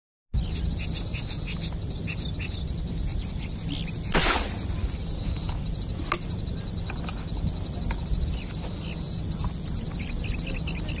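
A single loud sharp crack with a short tail about four seconds in: a shot fired at small fish in the lake water. It is followed by a short sharp click about two seconds later, over faint chirping and a steady high whine.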